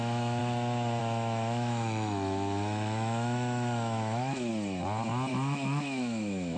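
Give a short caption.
Two-stroke chainsaw running at high revs while cutting through a log. Its engine pitch sags under load and picks back up again and again.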